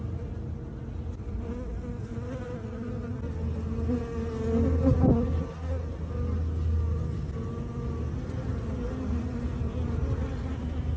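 Honeybees in a dense cluster buzzing as a steady hum that wavers slightly in pitch. A single sharp click comes about halfway through.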